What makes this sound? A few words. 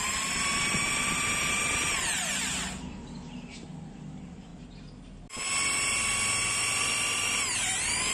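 electric drill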